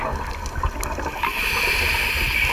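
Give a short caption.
Scuba diver breathing through a regulator underwater: the bubbling rush of an exhalation.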